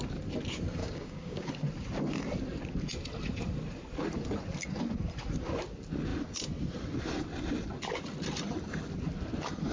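Wind buffeting the microphone as a steady low rumble, with scattered sharp clicks and knocks from handling gear: metal pliers, a fish towel and a plastic cooler.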